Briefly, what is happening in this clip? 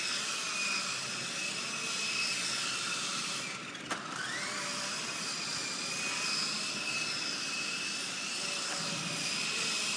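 Small electric motor of a remote-control toy whining steadily at a high pitch.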